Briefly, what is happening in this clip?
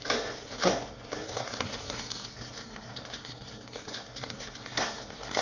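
Topps Chrome trading cards being handled and sorted by hand: a steady rustle of sliding card stock broken by frequent sharp, irregular clicks as cards are flipped and set down on stacks.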